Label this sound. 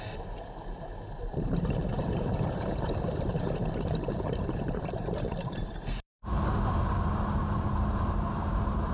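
boat engine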